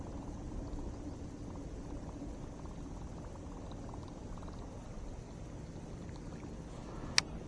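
Water sloshing and lapping against a fishing kayak over a steady low rumble. A single sharp click sounds near the end, followed by a weaker one.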